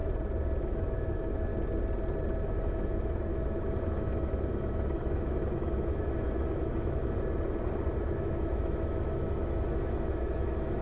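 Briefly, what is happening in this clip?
Helicopter engine and rotor running steadily in flight, heard close up from the aircraft itself: a loud, deep rotor rumble with a steady whine of several tones on top.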